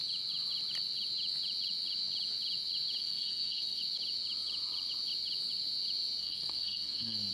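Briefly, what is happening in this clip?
Night insects such as crickets chirping on and on: one unbroken high trill.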